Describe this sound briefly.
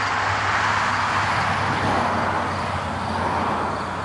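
Union Pacific intermodal freight train approaching and passing.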